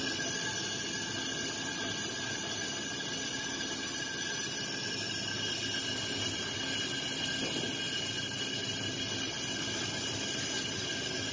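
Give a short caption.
A brake lathe turning the braking surface of a 1955 Ford C600 truck's rear brake drum: the cutting bit shaves the spinning drum with a steady, high-pitched metallic squeal over the lathe's running motor.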